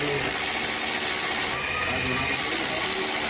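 Worn-out cordless drill running steadily with a harsh hiss, while flame spits from its motor housing.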